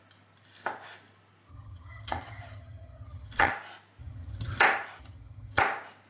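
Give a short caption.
Kitchen knife slicing through boiled pig ear and striking a wooden cutting board.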